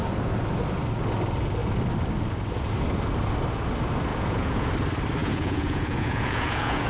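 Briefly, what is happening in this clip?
Steady rumble of a moving road vehicle.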